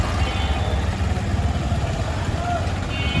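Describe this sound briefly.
Busy street traffic: auto-rickshaw and motorbike engines running with short horn honks several times, under a hubbub of voices.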